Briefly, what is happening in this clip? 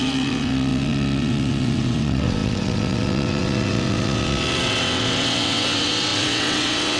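Aprilia sportbike engine at racing speed, heard from onboard: its pitch falls as the bike slows for a bend.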